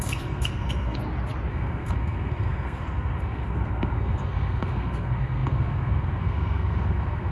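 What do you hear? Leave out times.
Tennis serve.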